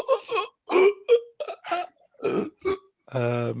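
A man's voice in short broken bursts, ending in a held low-pitched vocal sound near the end.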